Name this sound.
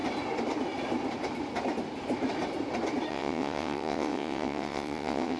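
train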